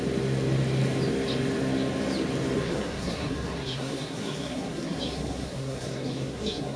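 Small birds chirping now and then, in short high calls, over a steady low hum like a distant motor.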